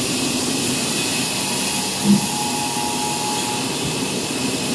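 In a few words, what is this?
band saw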